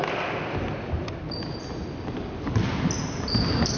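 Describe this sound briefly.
Basketball game in an echoing sports hall.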